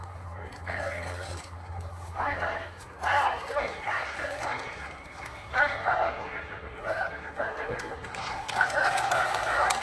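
Indistinct talking that no words can be made out of, with a low steady rumble underneath.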